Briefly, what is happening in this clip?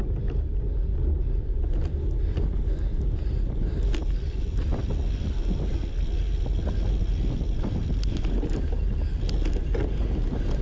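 Steady low wind rumble on the microphone of a cyclocross bike ridden at race speed in a strong wind, with scattered sharp clicks and rattles from the bike over rough ground.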